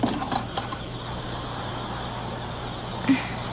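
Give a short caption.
Night-time ambience: a steady low hum with crickets chirping faintly, broken by a few short knocks and bumps.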